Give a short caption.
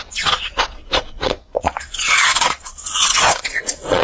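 Frozen yellow-tinted ice being bitten and chewed: a dense run of crunching and crackling, with louder bites now and then.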